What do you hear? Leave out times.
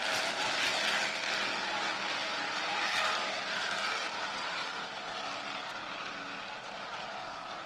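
Offshore racing powerboat engines running flat out as the boats pass at speed, a steady drone that slowly fades as they pull away.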